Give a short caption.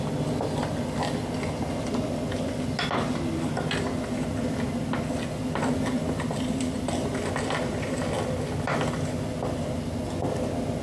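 Metal spoon clicking against a ceramic bowl as pancake batter is stirred: scattered light ticks.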